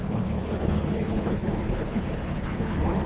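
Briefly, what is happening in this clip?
Street ambience.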